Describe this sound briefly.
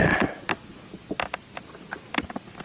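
Handling noise from a hand-held camera being carried and moved: rubbing, low thuds and many small clicks and knocks.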